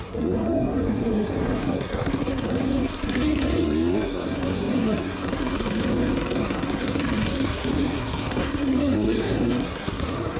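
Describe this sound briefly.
KTM 300 XC two-stroke enduro motorcycle engine revving up and down continuously as the bike is ridden over rough trail, with the clatter of the bike over roots and rocks.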